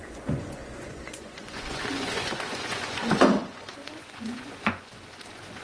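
Fried rice sizzling in a hot pan, the sizzle growing louder about two seconds in, with a few sharp knocks of a utensil against the pan.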